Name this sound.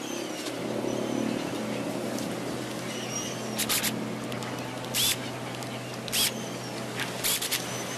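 cordless drill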